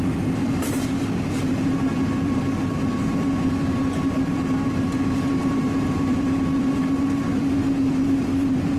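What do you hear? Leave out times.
Boeing 777-200's Pratt & Whitney PW4077 turbofan engine starting and spooling up, heard from inside the passenger cabin.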